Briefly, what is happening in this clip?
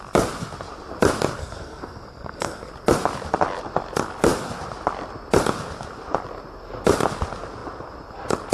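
Cosmic Fireworks Swamp Beast 22-shot firework cake firing.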